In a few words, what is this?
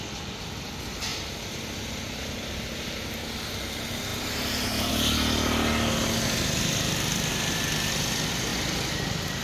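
road traffic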